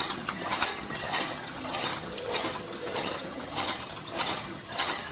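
Packaging machinery running, a mechanical clatter repeating roughly twice a second, with a brief steady tone near the middle.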